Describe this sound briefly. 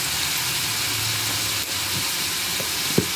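Diced vegetables (carrot, chayote, tomato and onion) sizzling in oil in a skillet, a steady frying hiss, with a few short knocks.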